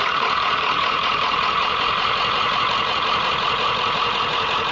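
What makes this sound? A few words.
diesel engine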